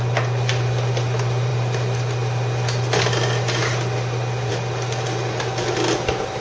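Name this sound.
cat paws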